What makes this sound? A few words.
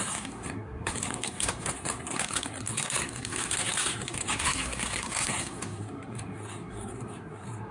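plastic packaging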